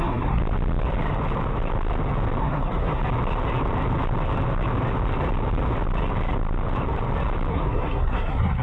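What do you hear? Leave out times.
Steady road and engine noise inside a moving car's cabin, picked up by a windscreen dashcam.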